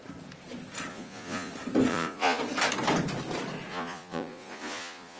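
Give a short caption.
Scattered knocks, scuffs and rustling of someone moving about among debris in a small, cluttered room.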